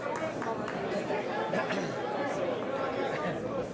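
Crowd of spectators around a fight cage, many voices talking and calling out over one another in a loud, steady chatter.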